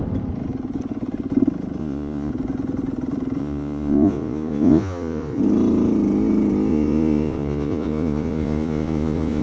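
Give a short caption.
1990 Suzuki RM125's single-cylinder two-stroke engine being ridden, its pitch rising and falling again and again as it is revved up and eased off.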